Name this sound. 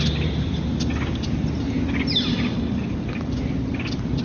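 bird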